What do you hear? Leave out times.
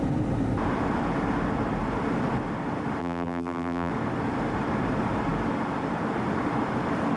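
Blizzard wind blowing hard and steadily.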